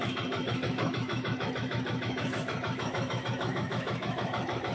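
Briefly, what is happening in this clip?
Outrigger fishing boat's (bangka) motor running steadily with a rapid, even beat.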